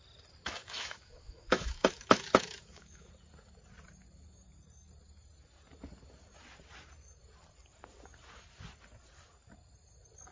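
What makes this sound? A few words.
strikes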